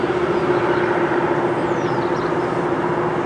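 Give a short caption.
Freight train of enclosed car-carrier wagons rolling past on a curve: the steady rolling noise of steel wheels on rails.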